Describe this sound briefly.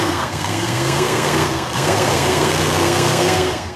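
Demolition derby cars' V8 engines running hard and revving, the engine pitch rising and falling over and over.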